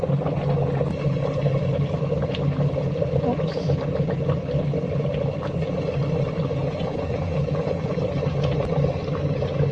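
Water boiling in a steamer pot, a steady low rumble under the perforated tray as the buns go in. A short sharp clatter comes right at the start.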